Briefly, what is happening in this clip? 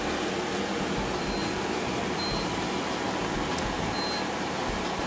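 Steady interior noise of a moving bus, the engine and road rumble heard from inside the cabin.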